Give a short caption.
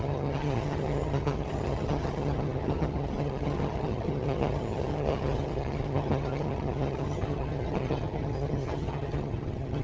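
Ichibata Electric Railway train running along the line, heard from inside the car: a steady, continuous rumble of wheels on the track.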